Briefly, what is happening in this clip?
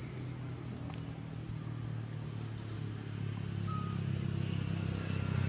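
Steady high-pitched insect drone.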